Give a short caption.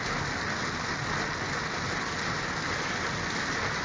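Heavy rain falling steadily on a moving car's roof and windshield, heard from inside the cabin, mixed with the hiss of tyres on the flooded road.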